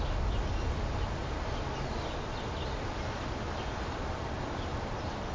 Emerald Dove Dr, Santa Clarita, CA, USA - Birds & Wind
From the backyard. A stereo mic and two mono mics mixed together.